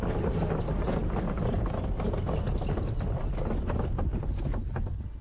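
Wind buffeting a bike-mounted camera's microphone while the bicycle's tyres clatter over the planks of a wooden boardwalk in a quick run of knocks. The noise eases near the end as the bike rolls onto a smooth path.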